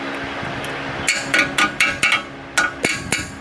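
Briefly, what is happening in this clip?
Sharp metal-on-metal taps as a cotter pin is tapped out of the castle nut on a Ford F-150's outer tie rod end: a few scattered taps.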